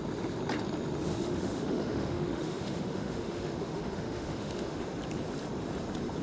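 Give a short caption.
Steady rushing noise from a camping gas stove burning under the pot and a river running close by.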